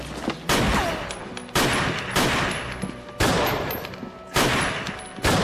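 A gunfight: about seven single gunshots, roughly a second apart, each ringing on in a long echo off the walls of a large stairwell. A short falling whine follows the shot about half a second in.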